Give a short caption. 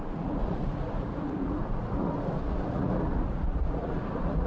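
Airbus A321-231's IAE V2500 jet engines rumbling as it climbs out after takeoff.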